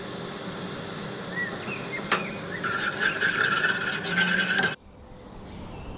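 Metal spoon stirring and scraping in a nonstick saucepan of dissolving jelly, over a steady low hum. The scraping grows louder about two and a half seconds in and cuts off abruptly about four and a half seconds in, leaving quieter soft regular ticks and faint chirps.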